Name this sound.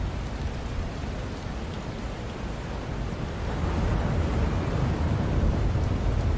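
rain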